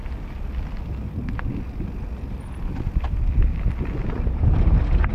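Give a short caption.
Mountain bike rolling down a dirt trail: wind rushes over the microphone, tyres roll on dirt and gravel, and the bike rattles with many sharp clicks.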